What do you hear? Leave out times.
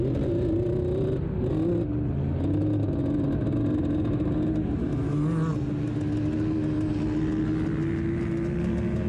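Quad (ATV) engine running under the rider, its pitch rising and falling with the throttle.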